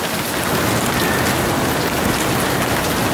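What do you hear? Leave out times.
Steady rain falling on wet pavement and grass, a continuous hiss with a few faint drop ticks.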